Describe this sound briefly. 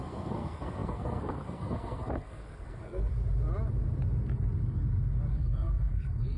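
Wind and road noise from a moving car.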